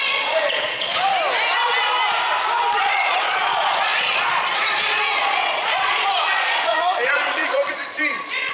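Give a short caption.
Basketball being dribbled on a hardwood gym floor during play, under a constant mix of voices from players and spectators in a large gymnasium.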